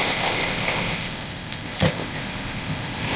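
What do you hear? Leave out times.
Model railway locomotives running on track: a steady whir of small electric motors and wheels on the rails.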